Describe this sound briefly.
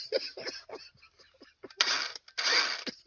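Men laughing.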